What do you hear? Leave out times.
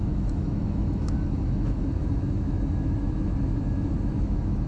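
Steady cabin noise inside an Airbus A320 descending on approach: a low rumble of engines and airflow.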